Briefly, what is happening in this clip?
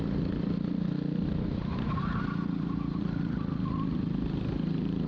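Racing kart's small engine running hard under the driver's seat, its note rising and falling with the throttle through the corners.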